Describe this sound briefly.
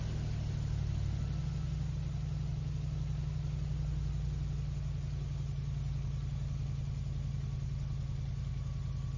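Airboat engine and caged propeller running steadily as the boat travels across open water: a loud, even, deep hum that hardly changes.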